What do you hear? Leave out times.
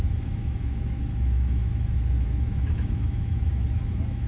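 Jet airliner's engines heard from inside the cabin.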